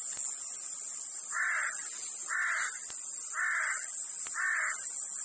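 Iwasaki's grass cicada (Mogannia minuta) singing: a steady, very high-pitched, unbroken buzz. A fainter bird call sounds four times, about once a second, starting about one and a half seconds in.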